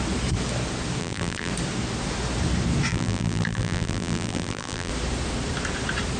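Scattered small clicks and taps of HO-scale model tanks being set down and pressed onto model railway flatcars, with a dull thump about half a second in.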